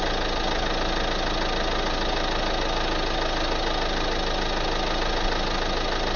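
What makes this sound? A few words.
engine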